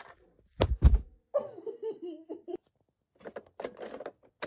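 A dull thump about a second in, a short laughing vocal sound, then several light clicks near the end as dolls are handled in a plastic toy car playset.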